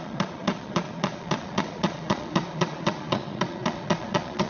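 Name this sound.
hammer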